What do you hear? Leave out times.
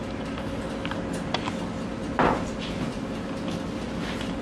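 Light handling sounds of pie crust being fitted into a pie pan on a stainless steel counter: scattered soft taps and clicks.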